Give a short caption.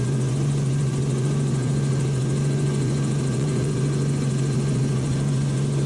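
Steady drone of an aircraft's engine and propeller heard from inside the cabin, holding one constant pitch.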